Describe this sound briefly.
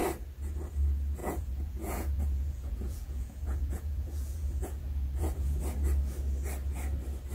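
Pencil drawing short, irregular strokes on textured watercolour paper, each stroke a brief scratch. A steady low hum runs underneath.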